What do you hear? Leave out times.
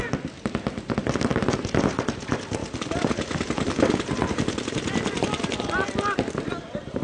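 Paintball markers firing in rapid streams of shots, several at once. Players' voices call out between and over the shots.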